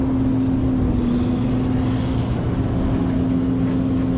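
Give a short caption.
John Deere 9500 combine running while harvesting corn.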